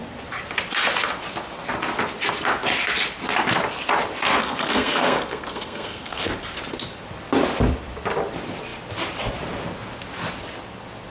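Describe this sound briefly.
Paper rustling and crinkling as sketchbook pages and a large paper map are handled and shifted.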